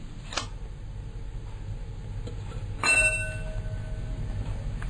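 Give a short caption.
Sausages sizzling in a frying pan.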